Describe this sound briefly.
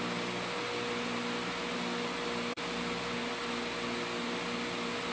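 Steady background hum made of several held tones over an even hiss.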